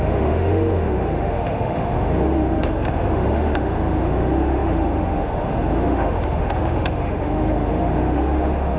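Small motorcycle engine running in low gear over a rough stony track, its pitch rising and falling with the throttle, with a few sharp clicks and knocks as the bike jolts over stones.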